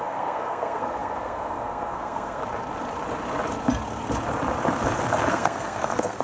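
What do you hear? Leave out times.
Car driving across a level crossing on a gravel road toward the microphone, tyres crunching on the gravel.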